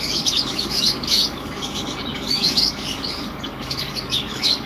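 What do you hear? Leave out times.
A colony of zebra finches in an aviary chirping, with many short, high-pitched calls overlapping one another without a break.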